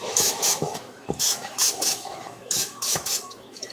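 Aerosol cooking spray hissing in a string of short squirts, about eight in four seconds, as it is sprayed onto a muffin pan to keep the muffins from sticking.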